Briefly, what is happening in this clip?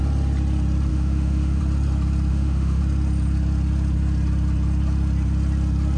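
Honda del Sol's four-cylinder engine idling steadily at about 1000 rpm, heard from inside the cabin.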